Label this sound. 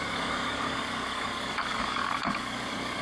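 car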